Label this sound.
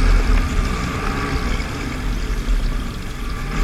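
snowmobile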